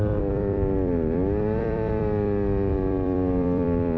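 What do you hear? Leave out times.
Racing motorcycle engine of a 150cc sport bike at speed, heard onboard: its pitch climbs and falls again and again as the rider works the throttle and gears through the corners.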